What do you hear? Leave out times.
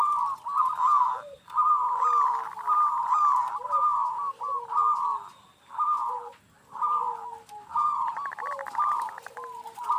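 Zebra dove (perkutut) cooing: rapid rolling, trilled coo phrases repeated one after another with short gaps.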